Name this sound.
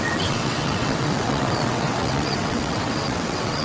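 nature ambience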